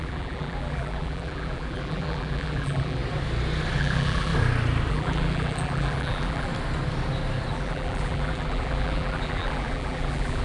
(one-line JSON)
{"title": "新庄子公有零售市場, Xinfeng Township - walking in the traditional market", "date": "2017-08-26 08:09:00", "description": "Walking in the traditional market, vendors peddling, housewives bargaining, and girls gossiping", "latitude": "24.90", "longitude": "120.99", "altitude": "23", "timezone": "Asia/Taipei"}